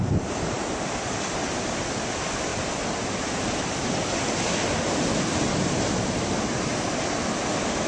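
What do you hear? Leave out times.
Ocean surf breaking on a sandy beach: a steady rush of crashing waves and foam, with wind buffeting the microphone.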